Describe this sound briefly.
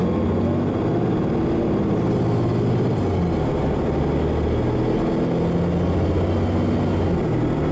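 Inside a 2015 Nova Bus LFS city bus on the move.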